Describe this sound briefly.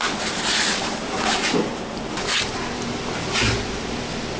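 Bakery kitchen work sounds: scattered clicks, taps and knocks of utensils and equipment being handled, over a low steady hum.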